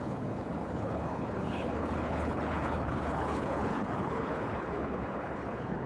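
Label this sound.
traffic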